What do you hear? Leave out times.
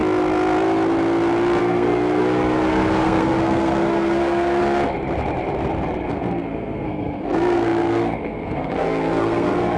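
WSK 125 motorcycle's single-cylinder two-stroke engine accelerating under load through the gears: its pitch climbs several times and drops back at each gear change.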